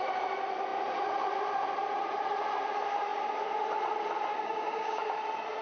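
Keihin-Tohoku Line E233 series electric train accelerating away from the platform, its traction motors giving a steady whine that rises slowly in pitch over running noise.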